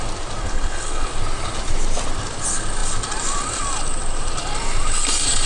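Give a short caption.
FMS FCX24 micro RC crawler's small electric motor and drivetrain whining as it is driven over rocks, the pitch briefly rising and falling with the throttle, over a steady low rumble.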